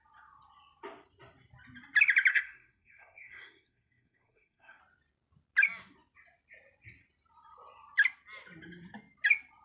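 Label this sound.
bulbul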